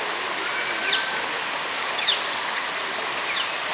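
Three quick, high, falling whistle calls, about a second apart, typical of a bird, over a steady rushing background noise.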